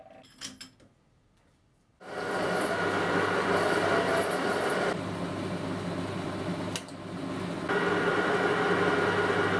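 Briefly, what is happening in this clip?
A few clanks and knocks of steel parts being handled.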